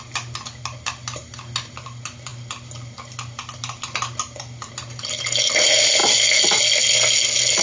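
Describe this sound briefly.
Wire whisk beating an egg in a glass bowl: quick, even clicks of metal on glass.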